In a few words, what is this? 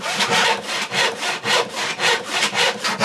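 hand saw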